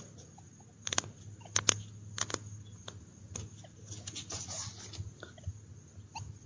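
Fingers crumbling and sifting loose soil in a freshly dug hole: a scatter of soft clicks and crackles, with a brief rustle a little after halfway, over a faint steady high-pitched whine.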